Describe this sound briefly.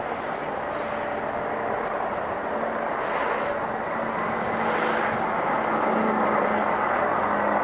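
Airplane engine noise growing steadily louder as the aircraft approaches.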